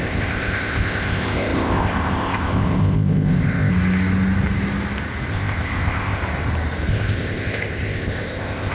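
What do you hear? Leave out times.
Road traffic on the adjacent street: a steady wash of engine and tyre noise.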